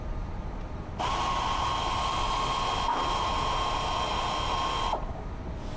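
Small cordless power tool driving a T30 Torx fastener: a steady motor whine that starts about half a second in and stops about four seconds later.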